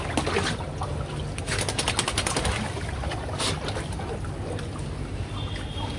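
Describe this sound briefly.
Shallow water in a small frame pool sloshing and splashing as two young Rottweiler puppies wade through it and a person shifts in it.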